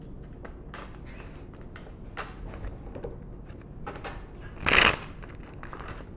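Tarot cards being picked up and handled on a stone countertop: a string of papery slides and light taps, with a louder swish about four and a half seconds in.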